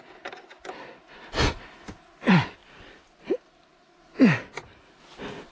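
A man's heavy sighs and groaning exhalations, two of them long and falling in pitch about two and four seconds in. There is a sharp puff of breath or noise before them, and a few faint clicks.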